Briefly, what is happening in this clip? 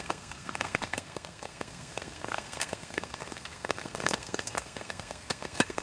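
Rain falling.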